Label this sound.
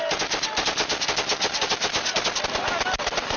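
gunfire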